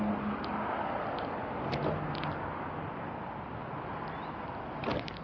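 Steady wind and road noise on the microphone while riding an electric unicycle through traffic, with a faint hum from nearby vehicles. A few light clicks, the clearest about five seconds in.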